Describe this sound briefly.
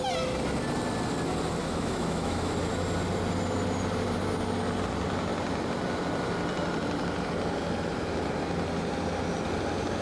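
Steady diesel drone of a tracked mobile crusher and a Cat hydraulic excavator working a rock quarry.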